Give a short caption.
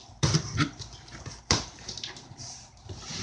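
Packing tape being picked at and ripped off a cardboard shipping box.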